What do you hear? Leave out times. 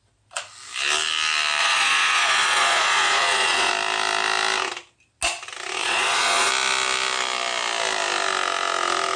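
Small electric motor of a battery-powered spinning-magnet flapper paddle boat, running with a buzzing whine whose pitch wavers up and down.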